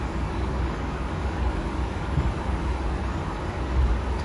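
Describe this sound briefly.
Steady flight-deck noise of an airliner rolling slowly on the runway after landing: a low rumble from the wheels and engines under a hiss of air.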